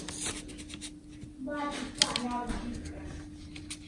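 A long paper till receipt rustling and crackling as fingers handle it and slide it along, with many small irregular crinkles.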